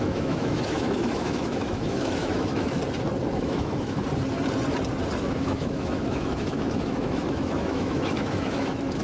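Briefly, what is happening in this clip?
Industrial shredder's toothed rotor shafts tearing up a small van's steel body: continuous heavy grinding, crunching and crackling of metal over a steady low hum of the drive.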